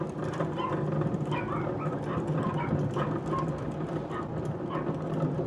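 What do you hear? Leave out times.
Two wheeled plastic trash carts (polybins) being pulled along on their hard plastic wheels, rattling and clattering over the pavement.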